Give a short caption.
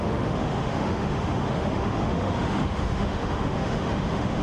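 Motorcycle riding at highway speed, heard from a helmet camera: loud, steady wind rush with the engine running underneath.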